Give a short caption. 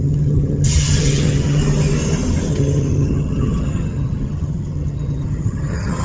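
Steady engine and road rumble inside a moving car's cabin.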